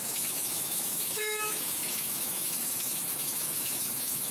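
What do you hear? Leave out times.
Heavy rain falling steadily, a constant hiss. Vehicle horns honk from traffic below.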